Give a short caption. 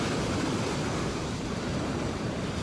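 Ocean surf washing onto the shore, a steady rush that swells and eases as the waves come in, with wind buffeting the microphone.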